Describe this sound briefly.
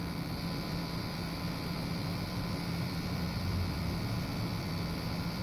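Steady electric hum of the small motor driving a homemade RC ferry boat, heard from a camera on board.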